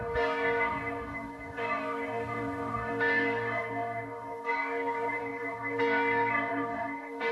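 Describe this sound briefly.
A large swinging church bell of over 3000 kg and 176 cm across, with a strike note of B-flat, rung alone as the festive pre-ringing that announces a feast day.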